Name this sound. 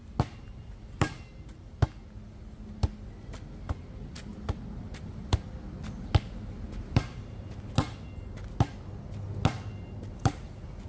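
ball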